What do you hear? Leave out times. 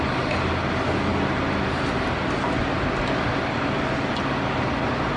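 Steady low hum and hiss, with a few faint light clicks of hand tools and a bolt being worked.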